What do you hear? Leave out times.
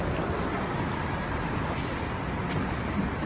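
Steady city street traffic noise.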